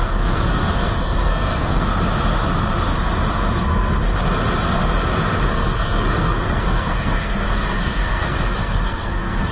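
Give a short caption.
Sodi rental kart's engine running at racing speed, heard on board over a steady rush of noise. Its pitch rises and falls a little as the lap goes on.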